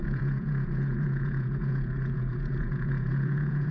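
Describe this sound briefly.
A 2019 Can-Am Maverick Trail 800's Rotax V-twin engine running under way at a steady pitch and loudness as the side-by-side drives along a trail.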